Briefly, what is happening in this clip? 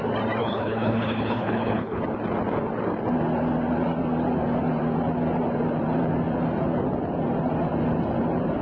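Motorboat engine running steadily under way, with the rush of wind and water over the hull.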